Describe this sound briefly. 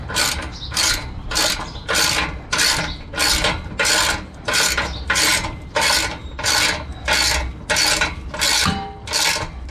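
Socket ratchet wrench clicking in quick, even strokes as it tightens a bolt at the exhaust pipe's V-band clamp joint.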